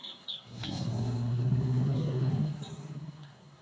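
Birds chirping in short high calls, with a low steady hum that swells about a second in and fades away after a few seconds.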